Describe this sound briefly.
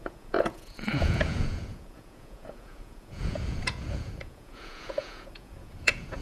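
A person breathing heavily through the nose close to the microphone, about five breaths, with light clicks and knocks of metal parts being handled while fitting the engine's side cover.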